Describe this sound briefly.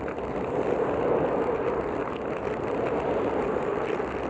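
Steady road noise picked up by a camera on a moving bicycle, with car traffic passing in the next lane.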